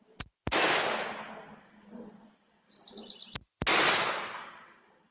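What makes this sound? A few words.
pistol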